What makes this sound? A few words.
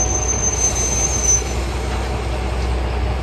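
diesel railcar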